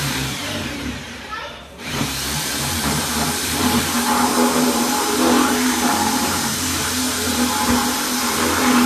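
Red corded electric drill running at speed, boring a hole through a drawer front for a lock. It stops briefly about one and a half seconds in, then runs on steadily.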